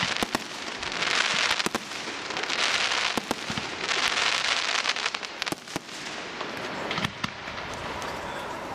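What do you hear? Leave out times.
Aerial firework shells bursting in a display: many sharp bangs at irregular intervals throughout, over a rushing hiss that swells and fades.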